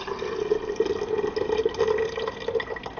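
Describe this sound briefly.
Sassafras tea poured from a glass bowl through a stainless steel funnel into a glass mason jar: a stream of liquid filling the jar, its pitch creeping up as the jar fills. Two pours.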